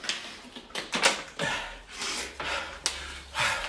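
A man drinking from a plastic water bottle while out of breath from exercise. There are a few short gulps and breaths, and light clicks and crackles from handling the bottle.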